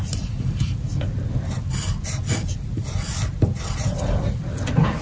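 Pencil lead scratching on paper in faint short strokes, drawing small shapes.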